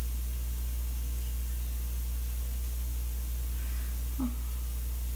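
Steady low background hum, unchanging throughout, with one brief faint short sound about four seconds in.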